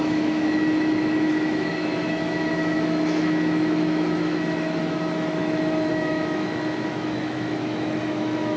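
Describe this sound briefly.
Compressed-air plant running: a rotary screw air compressor and a refrigerated air dryer, with a steady whine and hum.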